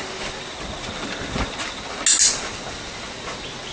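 Two sharp clicks a split second apart, about halfway through: a dog-training clicker pressed and released to mark the dog standing on its mat.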